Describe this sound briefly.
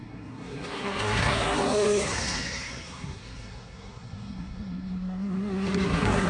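GT race cars passing one after another at racing speed, three passes in all, each engine note rising and falling as the car goes by. The last pass is the loudest and longest.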